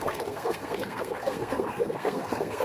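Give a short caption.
Water sloshing and splashing in a plastic basin as a hand scrubs and swishes a mud-covered toy, a steady run of small splashes that starts a moment in.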